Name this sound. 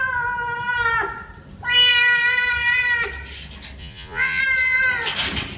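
cat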